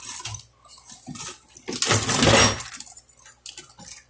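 Scattered crackling and rustling handling noises, with one louder burst of noise about two seconds in that lasts under a second.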